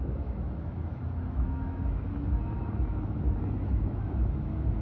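Steady outdoor rumble of wind on the microphone and distant city traffic, with faint tones coming and going.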